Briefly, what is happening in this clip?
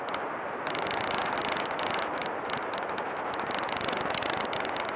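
Off-road vehicle driving along a rough dirt road, picked up by a camera mounted on it: loud steady running and road noise with rapid, irregular rattling clicks.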